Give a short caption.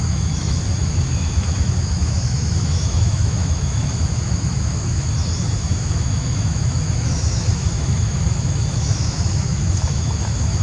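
Steady high-pitched insect chorus.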